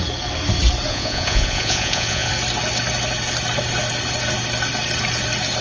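Toilet tank slowly filling through a newly fitted Fluidmaster 400A fill valve, with the supply valve only partly opened: a steady hiss of water running into the tank. There is a thump right at the start, then a couple of faint knocks.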